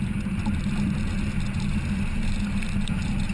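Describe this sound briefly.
Off-road 4x4 driving over rough ground: a steady low engine and road rumble.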